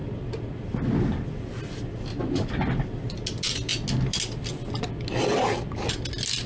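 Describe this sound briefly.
A cardboard trading-card hobby box being handled and opened by hand: irregular crinkling, tearing and scraping with scattered sharp taps.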